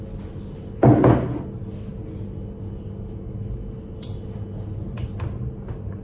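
A ceramic bowl set down on a countertop: two quick knocks about a second in with a short ring, then a faint click a few seconds later.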